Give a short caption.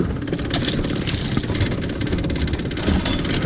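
Wind buffeting the microphone in a steady low rumble, with scattered sharp clicks and rattles as Dungeness crabs are handled in a wire crab pot.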